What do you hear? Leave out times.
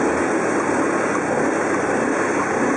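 Honda Super Cub 90's small air-cooled four-stroke single-cylinder engine idling steadily in neutral.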